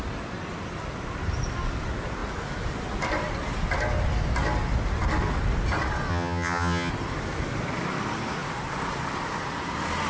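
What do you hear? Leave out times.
City street traffic: cars and motorbikes passing.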